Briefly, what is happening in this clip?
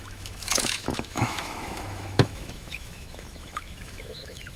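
Water splashing around a wooden landing net dipped into and lifted out of a river.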